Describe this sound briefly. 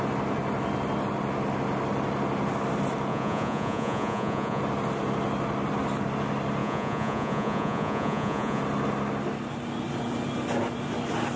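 Fire truck engine running steadily at high revs, as when it drives the pump feeding the hoses, over a steady hiss.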